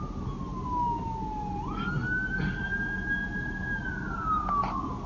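A single high wailing tone that glides slowly down, sweeps quickly back up about two seconds in, holds, then slides down again, over a steady low rumble.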